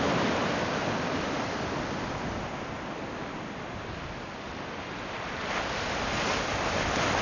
Soundscapes > Nature
beach-day-medium waves-medium wind 1
Recorded on a semi-quiet beach on a sunny winter day. There's a road nearby, a bit of traffic might be heard.
beach, ocean, shore, waves, wind